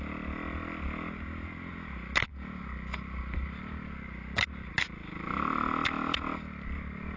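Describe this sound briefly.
Dirt bike engine running steadily as it is ridden along a trail, heard from the rider's helmet.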